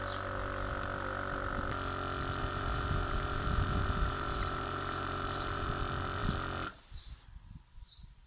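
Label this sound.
foam sprayer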